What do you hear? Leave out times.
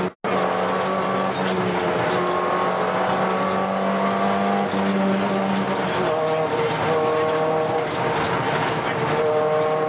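VW Golf II GTI 16V's 1.8-litre sixteen-valve four-cylinder engine heard from inside the cabin, pulling through the gears.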